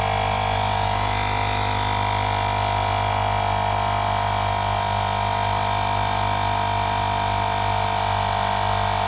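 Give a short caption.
TEKGINE portable cordless tire inflator's small compressor running steadily under load, pumping up a car tire toward its preset 32 psi.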